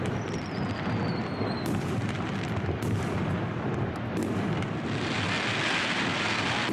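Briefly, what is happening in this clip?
Aerial fireworks going off in a steady series of booms and sharp bangs over a continuous rumble.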